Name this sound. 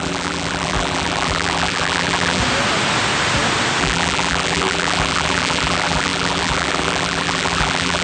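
stream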